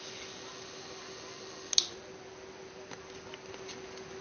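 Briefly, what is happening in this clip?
A paper banknote handled and flexed.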